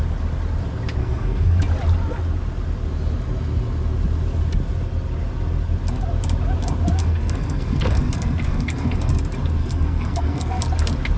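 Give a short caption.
Boat's outboard engines idling with a steady low hum.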